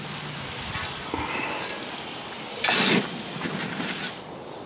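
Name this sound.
hose water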